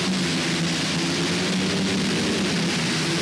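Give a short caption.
Engine of a light-modified pulling tractor at full throttle under load during a pull.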